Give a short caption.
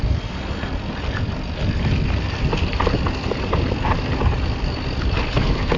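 Mountain bike riding fast down a dirt trail: knobby tyres rumbling over the dirt and the bike rattling and knocking over bumps, with wind on the microphone.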